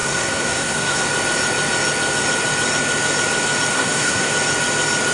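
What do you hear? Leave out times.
Dumore tool post grinder running on a lathe, its stone grinding a turning steel shaft to clean it up.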